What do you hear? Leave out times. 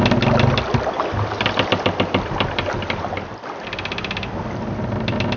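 Machinery clattering with rapid ticking over a low steady hum.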